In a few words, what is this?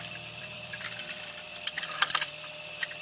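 microwave oven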